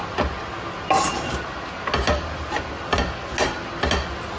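Spatula knocking and scraping against a kadhai while flattened rice (poha) is tossed and mixed: about six sharp, irregular clicks over a few seconds.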